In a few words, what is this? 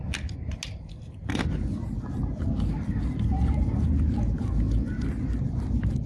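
wire stripper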